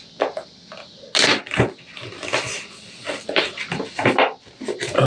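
Packaging being handled: a cigar pack and its travel bag crinkling and crackling in a series of short bursts, with a louder crackle about a second in and a denser, rougher stretch near the end.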